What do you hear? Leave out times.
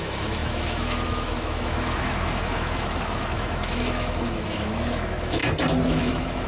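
Front loader's engine running steadily, its pitch dipping and rising while the bucket tips, with loose mulch pouring from the bucket into a dump trailer as a rushing hiss.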